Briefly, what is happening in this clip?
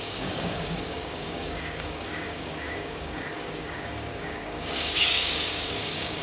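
Batter-dipped bread slices deep-frying in hot oil: a loud sizzle as the first slice goes in that slowly settles.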